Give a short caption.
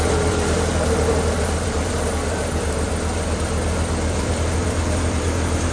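Tractor-powered wheat thresher running steadily under load: a constant low engine drone and the whirr of the spinning thresher drum as it chops wheat straw and blows out chaff.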